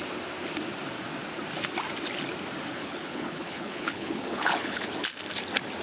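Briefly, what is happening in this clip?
Stream water running steadily, with a few short clicks scattered through.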